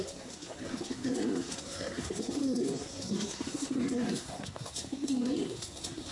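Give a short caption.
Domestic fancy pigeons cooing.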